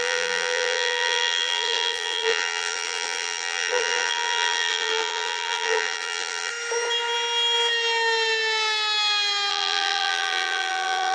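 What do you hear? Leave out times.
Compact trim router (laminate trimmer) running at high speed, with a steady high whine as it trims the edge of a laminated board.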